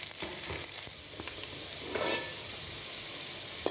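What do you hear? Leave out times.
Chopped pirandai (adamant creeper) stems sizzling as they fry in hot oil in a pan.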